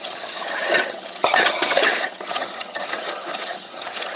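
A spatula stirring thick macaroni and cheese with chicken in a stainless steel pot: a soft steady scraping, with a few sharp knocks against the pot about one and a half and two seconds in.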